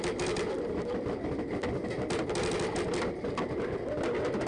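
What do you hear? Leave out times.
Paintball markers firing around the field, a dense, irregular stream of rapid pops.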